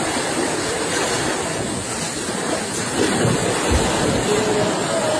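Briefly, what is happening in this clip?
Pool water churning and splashing as elephants swim and roll in it.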